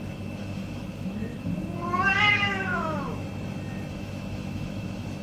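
Domestic cat giving one drawn-out angry yowl that rises and then falls in pitch, about one and a half seconds in, lasting just over a second: a threat call in a face-to-face standoff with another cat.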